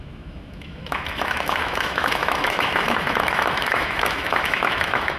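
Audience applauding, breaking out suddenly about a second in as a dense patter of many hand claps.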